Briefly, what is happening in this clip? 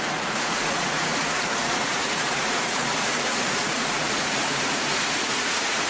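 Two Boucher 2100 standard gauge tinplate locomotives, double-headed, running with a freight train. Their wheels on the metal three-rail track and their electric motors make a steady, dense clatter that stays at much the same level throughout.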